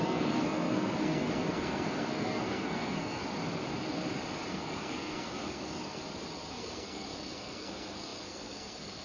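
Serbian Railways class 711 diesel multiple unit pulling away, its engine and wheels on the rails running steadily and fading gradually as it moves off.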